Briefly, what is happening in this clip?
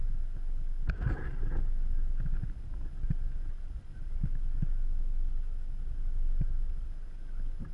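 Boat under way: a steady low rumble, heard muffled through gear lying over the microphone.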